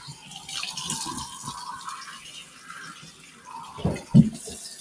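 Kitchen sink tap running with water splashing while someone bent over the sink rinses ground cinnamon out of his mouth. There is a sharp knock at the start and two loud sudden sounds about three and a half seconds in.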